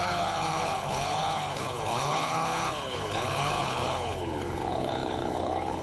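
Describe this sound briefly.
Chainsaw cutting through a felled neem trunk. The engine's pitch repeatedly drops as the chain bites into the wood and rises again as it frees up.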